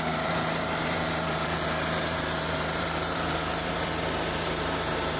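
Portable band sawmill's engine running steadily.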